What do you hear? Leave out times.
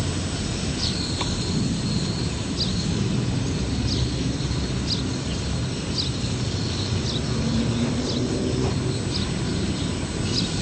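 Outdoor ambience.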